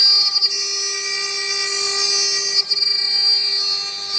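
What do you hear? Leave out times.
CNC router spindle running at high speed, a steady pitched whine with a low rumble underneath as the bit engraves glass.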